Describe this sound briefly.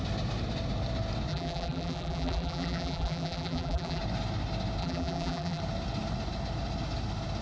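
Combine harvester powered by a Mahindra Arjun Novo 655 DI four-cylinder diesel engine, running steadily under load while cutting and threshing paddy, with a steady whine over the engine.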